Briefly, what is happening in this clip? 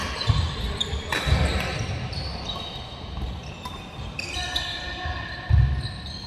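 Doubles badminton rally on a wooden court in a large hall: sharp racket strikes on the shuttlecock, low thumps of players' feet landing, and many short high squeaks of shoes on the floor.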